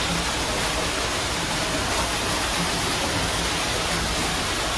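Small waterfall pouring steadily into an exhibit pool, a constant even rush of splashing water.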